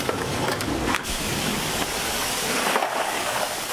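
Oyster shells clattering and knocking onto a conveyor and into a plastic crate, then, about a second in, a sudden change to a steady rush of water pouring from a pipe onto the oyster sorting table.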